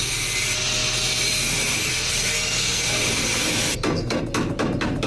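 A gas torch hissing steadily as it heats the sheet metal of a car's inner wheel well. About four seconds in the hiss stops and quick hammer blows begin, some five or six a second, beating the hot metal back for tire clearance.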